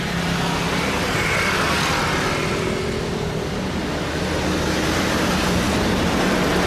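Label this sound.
jet airliner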